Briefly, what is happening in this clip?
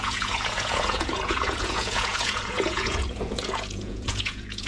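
Kitchen tap running into a stainless steel bowl and sink while hands swish and rinse fish pieces, water splashing.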